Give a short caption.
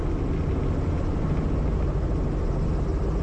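Helicopter in flight: a steady drone of the rotor and turbine.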